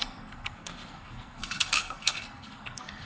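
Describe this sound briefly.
Clutch plates of a Yamaha YZ250F clutch pack clicking and clinking against each other and the clutch housing as they are slid in one at a time: an irregular run of light metal clicks.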